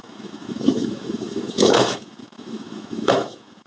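Parcel packaging being handled: the plastic mailer and cardboard rustle and crinkle, with a loud sharp snap about two seconds in and a shorter click just past three seconds.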